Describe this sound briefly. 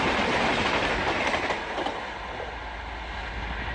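An Indian Railways electric locomotive sounds one long horn blast on its approach.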